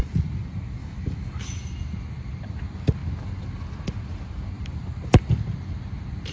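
A football struck hard twice with the foot, about five seconds apart, each sharp strike followed by a couple of lighter knocks, over a steady low rumble.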